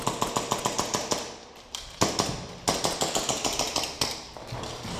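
Airsoft pistol firing in rapid strings, about ten shots a second: a long string of roughly twenty shots over the first two seconds, then shorter bursts of a few shots each.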